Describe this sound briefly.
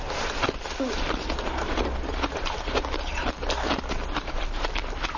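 Close-miked crunching and cracking of frozen basil-seed ice being bitten and chewed: a dense, unbroken run of sharp crackles and crunches.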